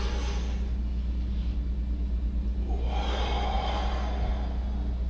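A man breathing slowly and deeply during a paced breathing exercise: one long breath at the start and another about two and a half seconds in, over a steady low hum.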